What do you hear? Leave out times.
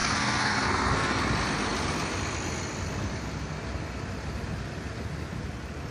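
Motor vehicle running along a dirt road.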